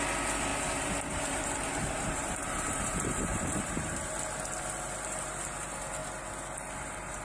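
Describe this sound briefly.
New Holland 7610S tractor's diesel engine running steadily as it pulls a bed reformer with a bladed roller.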